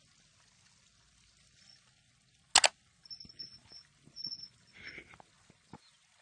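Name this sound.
crack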